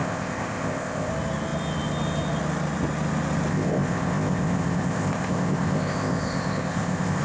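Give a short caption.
Greek OSE MAN 2000-series diesel multiple unit standing at a platform with its diesel engines idling, a steady low hum that gradually gets a little louder.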